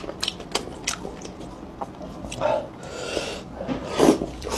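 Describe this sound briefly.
Close-miked eating: chewing and biting on fish, with many short sharp crunches and clicks and a few longer wet mouth noises.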